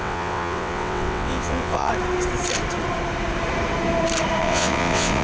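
A NSW TrainLink V set electric intercity train approaching from a distance: a faint, steady hum with a few held tones that grows slowly louder, with several sharp clicks in the second half.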